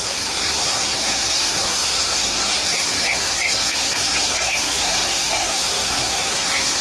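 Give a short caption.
Steady rush of a small waterfall splashing into a pond.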